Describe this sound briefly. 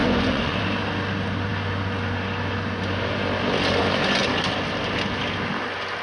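Vermeer tracked stump grinder at work, its cutter wheel grinding into a tree stump: a steady engine drone under the rasping noise of wood being chewed up, swelling and easing as the wheel sweeps across the stump.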